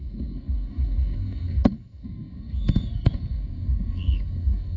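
Fireworks display: aerial shells bursting with several sharp bangs over a continuous low rumble of explosions, with two short whistles near the middle.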